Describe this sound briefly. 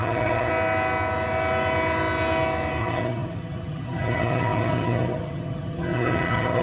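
Double-stack container train rolling past with steady wheel clatter. After a cut, an approaching Union Pacific freight locomotive sounds its multi-chime air horn in the grade-crossing pattern: long, long, short.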